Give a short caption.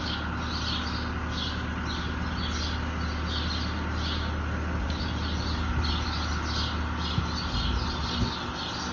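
Fiat 766 DT tractor's diesel engine running steadily while it drives its O.S.M.A. arm mower, a constant low drone.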